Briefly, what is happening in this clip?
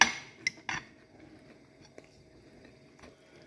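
Metal spoon clinking and scraping against a plate.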